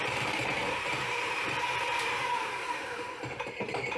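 Electric hand mixer running steadily, its beaters whipping eggs and honey in a glass bowl; the motor stops near the end.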